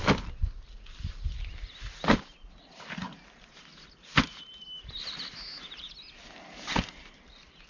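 Packed camping gear in nylon stuff sacks being handled and set down: rustling and rubbing with several sharp knocks, the loudest about two seconds in. A brief high chirp comes about five seconds in.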